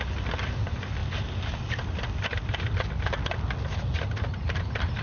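Utensil scraping and tapping in a carbon steel skillet as eggs are stirred and scrambled, many quick irregular clicks over a steady low rumble.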